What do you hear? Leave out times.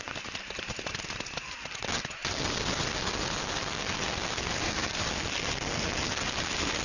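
Stick (arc) welding.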